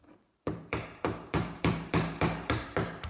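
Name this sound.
hammer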